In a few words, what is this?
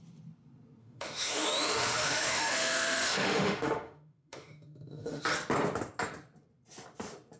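robot spinner weapon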